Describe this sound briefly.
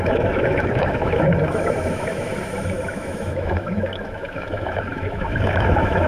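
Scuba divers breathing through regulators, heard underwater: a steady wash of water noise.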